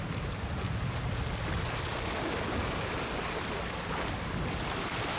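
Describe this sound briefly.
Waterfront ambience: a steady wash of wind on the microphone and water against the shore, over a low steady rumble.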